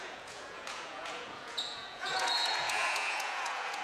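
Basketball bouncing on a hardwood gym floor amid crowd voices. A short high tone sounds about two seconds in, and then the crowd and players' voices grow louder.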